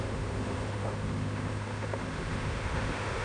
Hualien City, Taiwan - On the beach
Waves sound, On the beach
Zoom H2n MS+XY +Spatial Audio